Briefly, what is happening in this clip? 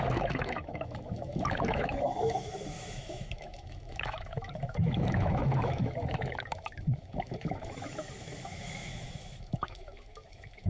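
Scuba diver breathing through a regulator underwater.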